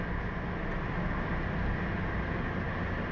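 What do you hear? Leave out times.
Steady in-cabin driving noise of a Suzuki Swift on the move: engine, tyre and wind noise heard from inside the car, heaviest in the low end and holding even throughout.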